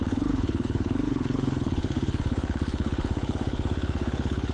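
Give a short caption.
KTM 350 EXC-F dirt bike's single-cylinder four-stroke engine running while riding a trail, its revs rising and falling with the throttle.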